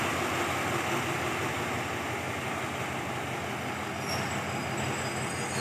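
Diesel locomotive running slowly past with its train: a steady low engine drone under rolling wheel noise. A brief faint high wheel squeal comes about four seconds in.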